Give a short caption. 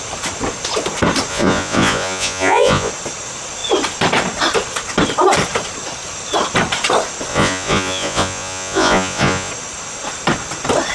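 Basketball bouncing on a concrete driveway and being shot at a hoop: a string of short, sharp thuds at irregular intervals, heard from some distance.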